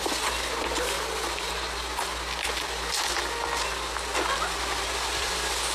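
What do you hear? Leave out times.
Irregular, sharp clicks and rustles close to the microphone over a steady hiss.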